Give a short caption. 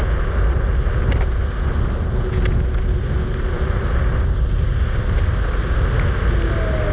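Wind and road rumble from riding a Kugoo G-Booster electric scooter.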